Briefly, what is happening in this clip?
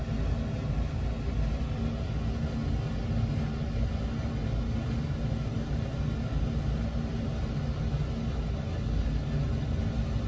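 Water in a filled bathtub churning with a steady rushing, rumbling noise.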